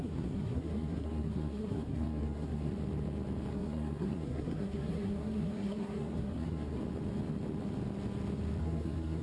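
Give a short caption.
DJI Phantom 2 quadcopter's electric motors and propellers whining steadily while it hovers, heard loud and close from the drone's own camera.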